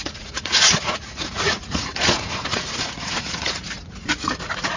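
Small cardboard box being handled and opened by hand: irregular scraping, rustling and crinkling of cardboard as its flaps are worked open, with one sharper, louder scrape about a second in.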